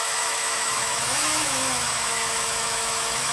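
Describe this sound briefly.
Small electric paint mixer motor running slowly, stirring catalyst into 2K primer, its whine wavering up and down in pitch in short spells over a steady airy hiss.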